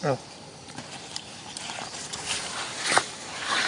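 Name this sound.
ambience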